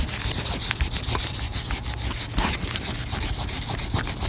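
Flair Boom dust-free eraser rubbing quickly back and forth over pencil writing on notebook paper, a steady run of short scratchy strokes.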